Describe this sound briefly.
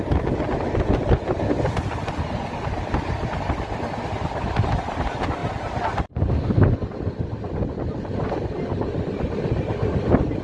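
Running noise of a moving passenger train heard from a carriage window: a steady rumble of wheels on rails with many small rattles and knocks.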